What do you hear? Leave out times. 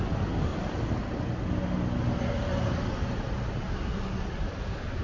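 Street traffic: vehicle engines and tyres running by in a steady low rumble.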